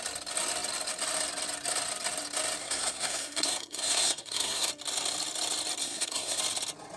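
Manual chain hoist being worked to tighten chains around a load of bamboo poles, its ratchet and chain running in a continuous rasping clatter with two short breaks, stopping about six and a half seconds in.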